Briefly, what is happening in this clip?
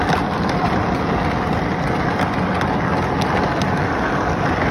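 Model train running on its track: a steady whirring rumble of wheels and motor, with scattered light clicks as the cars pass over rail joints.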